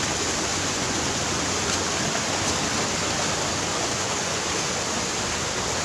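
Steady rush of water from a waterfall and its rocky stream, an even hiss that neither rises nor falls.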